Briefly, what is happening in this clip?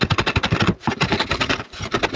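Kitchen knife chopping fresh thyme and rosemary finely on a wooden cutting board: quick runs of sharp knocks on the board.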